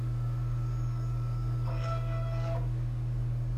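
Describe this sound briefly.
Kudo3D Titan 1 DLP resin 3D printer running mid-print with a steady low hum.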